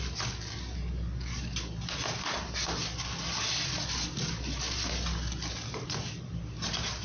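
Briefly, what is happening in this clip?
A printed fabric carrying bag being handled: cloth rustling and rubbing.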